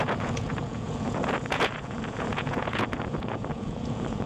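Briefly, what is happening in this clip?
Wind buffeting the microphone of a camera on a moving road bike, with tyre rumble on the tarmac and scattered knocks and clicks.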